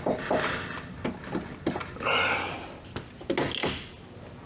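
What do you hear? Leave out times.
Scattered metallic clicks, knocks and scraping as a water pump with its pulley is wiggled and turned into its housing on the engine block.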